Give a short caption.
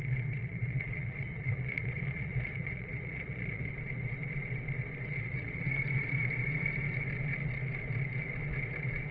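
Motorcycle engine running at a steady pitch while riding.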